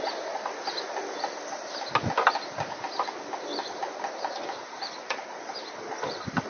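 Small birds chirping on and off, with scattered light clicks and a few short low rumbles of wind on the microphone.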